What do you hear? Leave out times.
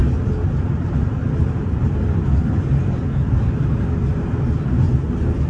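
LVS-86K (71-86K) tram running along the track, heard from inside the car.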